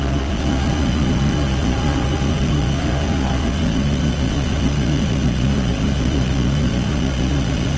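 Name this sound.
CNC mill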